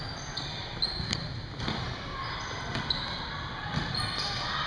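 Basketball bouncing on a hardwood gym floor, a few separate thumps, with short high sneaker squeaks from players moving on the court, echoing in the gym.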